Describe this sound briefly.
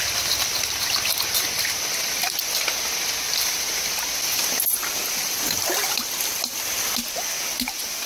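Shallow stream water running and trickling.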